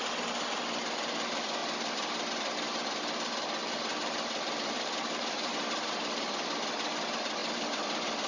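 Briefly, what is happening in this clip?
ICP Max Performance 10 heat pump outdoor unit running, its compressor and condenser fan giving a steady mechanical hum.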